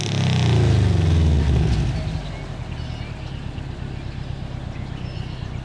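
2010 Subaru WRX's turbocharged 2.5-litre flat-four, breathing through an Invidia downpipe and SPT cat-back exhaust, let off from a held high rev: a short rush of noise as the throttle is released, the engine note falling over about two seconds, then a steady idle.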